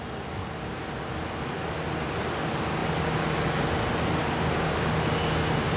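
Steady, even hiss of room noise with a faint low hum, slowly growing louder.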